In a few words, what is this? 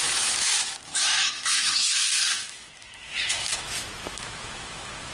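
leaves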